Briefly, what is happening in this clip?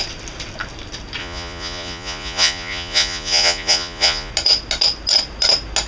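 A spoon scraping and knocking against a glass mixing bowl as egg mayonnaise is scooped out into a plastic tub.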